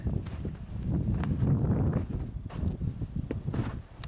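Footsteps of someone walking, over an uneven low rumble on the microphone, with scattered short clicks.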